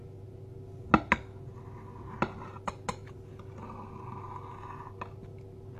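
Plastic cake knife clicking and knocking against a ceramic plate while a slice of frosted cake is cut and lifted: about six sharp clicks, then a short louder scrape near the end. A steady low hum runs underneath.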